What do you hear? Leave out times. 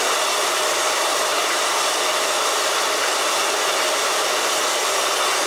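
Freight train of gas tank wagons rolling past: a steady, loud rush of wheels on rails.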